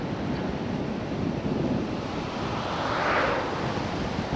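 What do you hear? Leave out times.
Steady tyre and wind rush from a car driving on a country road, with wind on the microphone.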